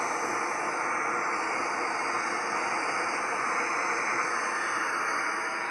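FireMaple X3 stove's gas burner running steadily just after ignition, a constant, even hiss under the pot as it starts heating half a litre of water.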